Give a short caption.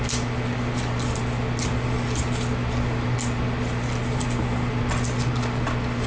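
Sparse light clicks and rustles of trading cards being handled and slid into clear plastic sleeves and top loaders, over a steady low hum.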